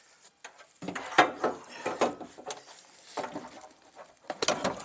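New Chevy Impala window regulator and motor assembly clattering and scraping against the door's inner sheet-metal panel as it is worked into the door, a run of irregular knocks and rubs starting about a second in.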